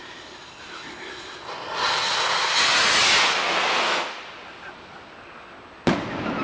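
Quasar firework rocket launching: a loud rushing hiss for about two and a half seconds as it takes off, then a single sharp bang near the end as it bursts high up.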